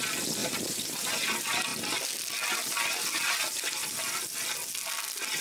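Hot oil sizzling steadily in a large pan as green chillies and spices fry in it, a dense, loud crackling hiss.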